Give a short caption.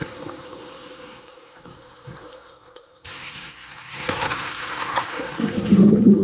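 A pot of hot cooking water and boiled greens poured into a strainer in the kitchen sink.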